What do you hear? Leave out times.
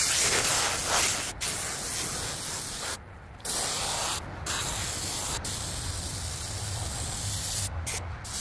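Compressed-air spray gun hissing steadily as it sprays contact adhesive, cut off briefly several times when the trigger is let go.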